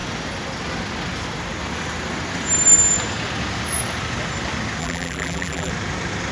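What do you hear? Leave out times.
Diesel city buses and cars passing close by on a busy street, giving steady traffic noise.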